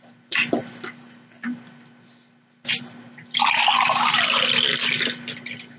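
A few light clicks, then water poured from a plastic bottle into a glass for about two seconds, with a pitch that falls as it pours.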